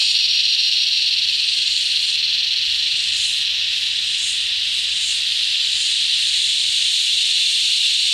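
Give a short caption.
A dense chorus of cicadas singing in unison: a loud, steady, high-pitched drone.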